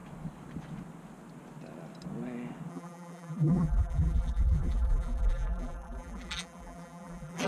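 A RIDGID flaring tool being loosened and taken off stainless steel tubing: small scattered metal clicks, then a sharp metallic clank near the end as the tool is set down on the bench. A low rumble runs for a couple of seconds midway.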